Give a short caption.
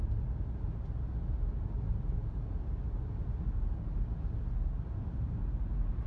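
Car on the move, heard from inside the cabin: a steady low rumble of engine and road noise.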